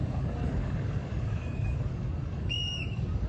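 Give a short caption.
Steady low rumble of a vehicle driving past.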